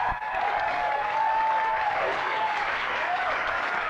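Audience applauding and laughing after a stand-up punchline, with a few voices whooping and calling out over the clapping.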